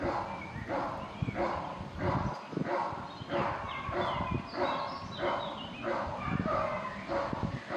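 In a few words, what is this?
dog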